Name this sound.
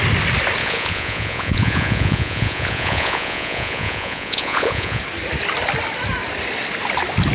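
water splashing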